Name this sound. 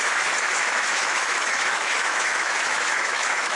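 crowd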